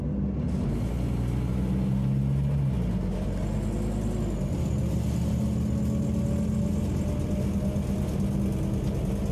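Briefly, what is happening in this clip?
The Scania DC09 five-cylinder diesel of a Scania OmniCity bus running under way, heard from inside the saloon near the back.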